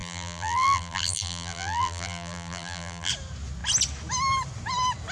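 Young macaque crying: a string of short, high-pitched whimpering calls, each rising and falling in pitch, about a dozen in quick succession.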